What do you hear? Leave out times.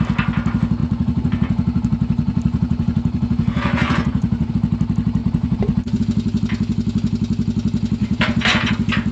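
Utility vehicle engine idling with a steady, fast low pulse, while a steel pipe gate clanks.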